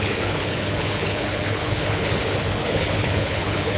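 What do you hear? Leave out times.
Aquarium water running steadily: an even splashing and trickling of water with a constant low pump hum beneath it.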